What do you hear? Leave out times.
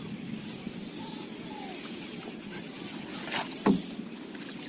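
Water lapping and swirling against a wooden boat's hull as it is poled slowly along with a bamboo pole.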